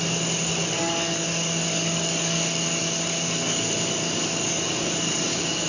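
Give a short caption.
Milling machine spindle running and cutting a thin sheet workpiece: a steady, loud machining noise with a few held whining tones.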